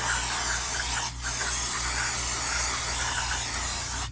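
Aerosol can of brake cleaner hissing as it sprays through its extension straw onto a truck's wheel hub, degreasing it. The spray breaks off briefly about a second in, then runs again and stops near the end.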